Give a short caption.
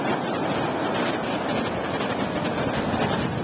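Tropical-storm wind buffeting the microphone over the steady rush of heavy surf breaking on a rocky shore.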